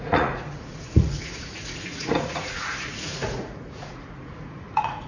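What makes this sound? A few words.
water tap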